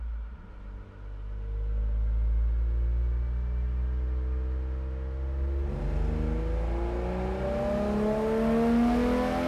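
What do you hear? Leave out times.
Toyota 2GR-FE V6 engine on a chassis dyno: a few short revs that rise and fall.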